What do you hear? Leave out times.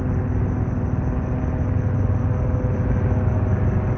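Crickets chirping steadily over a low outdoor rumble.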